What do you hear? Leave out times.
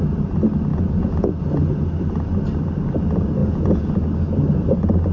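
Steady running noise of a Seibu 8500-series rubber-tyred guideway train car heard from on board.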